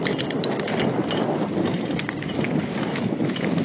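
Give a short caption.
Rolling ride along a rough woodland path: a steady rumble of wheels and wind on the microphone, with scattered crackles and clicks from the path surface.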